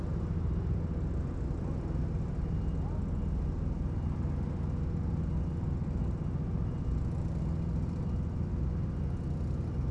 one minute for this corner: Titova cesta